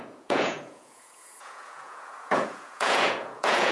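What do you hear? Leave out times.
A mallet knocking pine mortise-and-tenon joints together.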